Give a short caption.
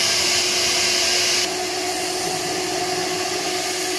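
Ash vacuum cleaner running steadily with a constant motor hum, its hose sucking ash from the boiler's heat-exchanger tubes as a spiral wire brush scrubs inside them.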